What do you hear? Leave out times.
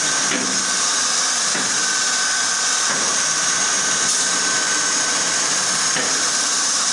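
Bacci TSG/2T oval-tenoning machine running its automatic cycle: a steady whine and hiss from its cutter spindles.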